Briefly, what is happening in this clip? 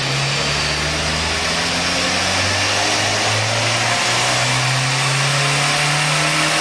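Mazda MX-5's 1.8-litre four-cylinder engine on a chassis dyno doing a power run.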